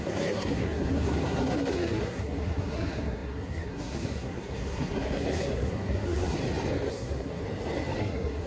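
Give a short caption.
Double-stack intermodal freight cars rolling past close by: a steady loud rumble of steel wheels on rail with frequent wheel clicks and a faint high wheel squeal.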